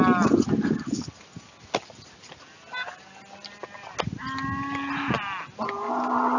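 Cattle bawling as they are driven along: several calls, the longest two about four and a half and six seconds in, with scattered knocks of hooves on stony ground.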